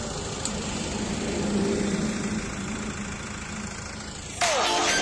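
Diesel engine of an Escorts Hydra 14 mobile crane running steadily, growing louder for a second or so around one and a half seconds in. Near the end a loud pitched sound cuts in suddenly and runs for about a second and a half.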